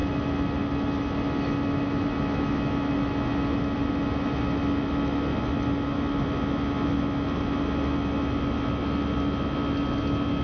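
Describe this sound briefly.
Jet airliner cabin noise during the climb after take-off.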